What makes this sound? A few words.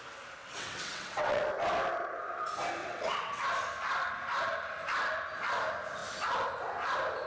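dog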